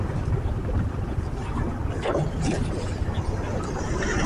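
Steady low rumble of a vehicle on the move, road and wind noise, with two short sharp knocks a little past the middle.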